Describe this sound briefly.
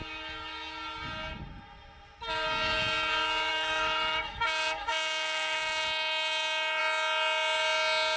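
Locomotive of a railway trial train sounding long blasts of its multi-tone horn as it approaches at speed.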